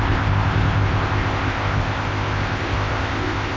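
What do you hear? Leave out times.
Road traffic: a steady rush of cars going by on a highway.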